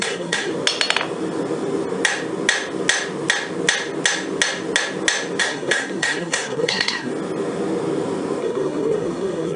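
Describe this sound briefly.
Hand hammer striking red-hot Damascus steel on an anvil, drawing out the tang of a dagger billet.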